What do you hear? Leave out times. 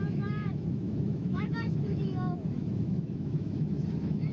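Steady, loud roar of an airliner's engines and airflow heard inside the passenger cabin during the climb after takeoff.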